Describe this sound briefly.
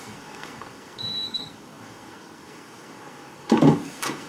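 A single short, high beep from a Fujitsu RLS2 heat pump's indoor unit as it takes the power-off command.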